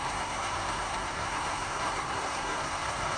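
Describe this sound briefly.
Ford TW-20 tractor's turbocharged six-cylinder diesel engine being started: two clicks.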